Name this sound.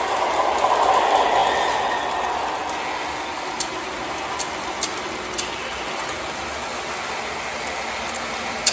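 model train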